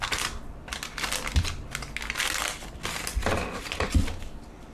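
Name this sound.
wax paper wrapper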